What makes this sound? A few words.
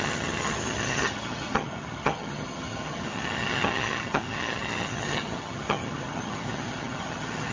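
wood lathe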